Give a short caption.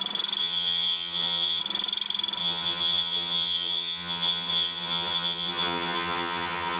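Small metal lathe running under power while a tool cuts a thin metal sector arm on the faceplate: a steady motor whine.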